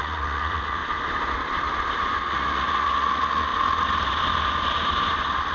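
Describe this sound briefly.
Go-kart engine heard from the driver's seat, its whine rising in pitch along the straights and dropping into the corners, with wind rumbling on the microphone.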